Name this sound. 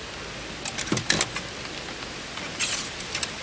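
clicks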